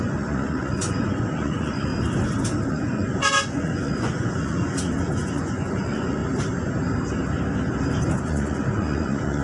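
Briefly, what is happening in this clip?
Steady engine and tyre rumble heard from inside a passenger bus cruising on an expressway.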